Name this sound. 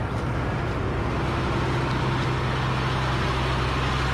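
combine engine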